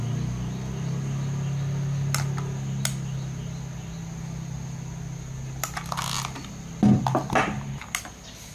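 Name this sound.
soldering gun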